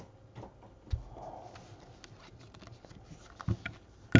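Hard plastic graded-card slabs clicking and tapping against each other and the table as they are handled, with a soft thump about half a second in and a sharper clack near the end.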